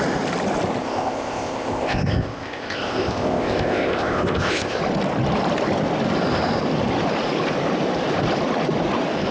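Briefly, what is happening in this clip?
Steady rush of river water flowing over a shallow riffle around a kayak, with wind on the microphone.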